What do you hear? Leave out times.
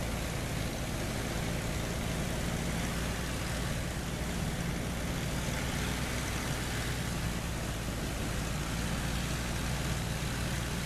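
Steady drone of a propeller aircraft's piston engine under a heavy rush of wind, heard from inside the cockpit in flight.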